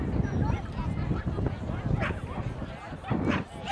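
Dogs barking in short, sharp barks: a yelp right at the start, then several barks in the second half.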